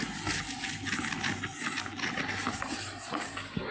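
Whiteboard eraser rubbed over a whiteboard, wiping off marker writing: a dry rubbing noise with scattered small taps.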